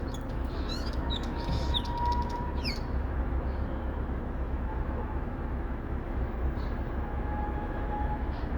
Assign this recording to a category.
Soundscapes > Nature